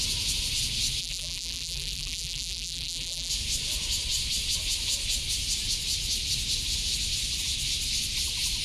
Zhaiming Temple, Daxi Dist. - Cicadas and Birds sound
Cicadas and Birds sound, In the square outside the temple